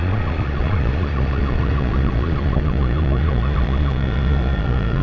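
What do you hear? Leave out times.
Police motorcycle siren at speed, switching between a steady tone and a fast warble, over the motorcycle's engine climbing in pitch as it accelerates and steps through the gears.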